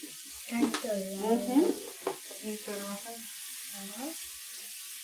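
Steady sizzling of food frying in a hot pan, with a sharp click about half a second in.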